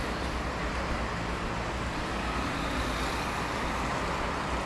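City street traffic at night: a steady rumble of vehicle engines and tyre noise, with a low engine hum underneath.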